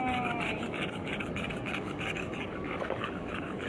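Bulldog panting in a quick, even rhythm, tired and hot after a long walk on a warm day, over a steady hum of distant traffic. A short sharp click sounds about three seconds in.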